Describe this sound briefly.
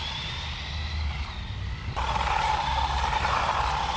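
RC monster truck's motor whining steadily while its tyres scrub and slide on asphalt, broken by a few abrupt cuts.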